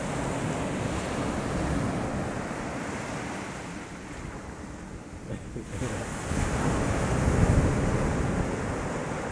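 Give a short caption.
Small surf breaking and washing up the sand at the water's edge, with wind buffeting the phone's microphone.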